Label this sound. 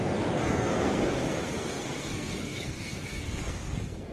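surf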